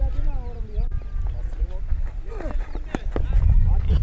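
Steady low wind rumble on the microphone with faint voices in the first second, broken by a few sharp knocks: one about a second in and two close together near three seconds. Among the knocks is a cricket bat striking the ball for a shot that goes to the boundary.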